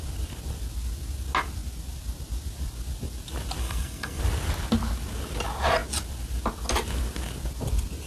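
Close-miked tableware handling: red pepper paste is squeezed from a small paper cup onto a plate of vegetables, with one sharp click about one and a half seconds in. From about three and a half seconds in come scattered light clicks and rustles as wooden chopsticks work at a plate of flat dumplings, over a low steady hum.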